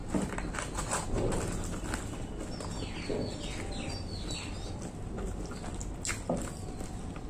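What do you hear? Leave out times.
Close-miked eating sounds: deep-fried bread being torn and chewed, with soft crackles, wet mouth clicks and smacks. Small high chirps come in brief groups in the background.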